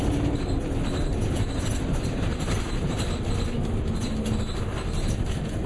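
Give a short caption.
Ride noise inside a moving vehicle: a steady rumble with a low motor hum and constant small rattles.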